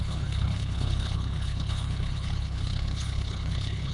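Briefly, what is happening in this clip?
Diesel engine of a 40 hp John Deere tractor running steadily under load as it pulls a chisel plough through the soil, fading gradually as the tractor moves away.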